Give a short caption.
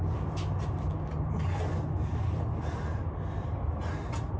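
A person breathing hard in short noisy gusts after a set of exercise under a 25 lb weight vest, over a steady low hum.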